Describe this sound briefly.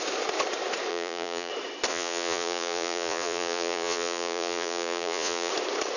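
Fireworks going off in a loud, continuous barrage of rapid bangs and crackles, with no break between them.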